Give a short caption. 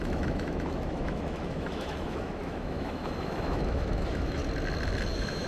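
Wind rumbling on the microphone over a fast-flowing river.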